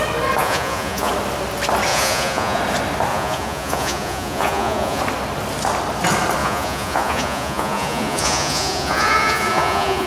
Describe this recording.
Children running and screaming in corridor of Harpa concert hall